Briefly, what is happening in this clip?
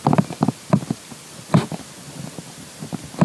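Stylus tapping and sliding on a tablet screen while handwriting words.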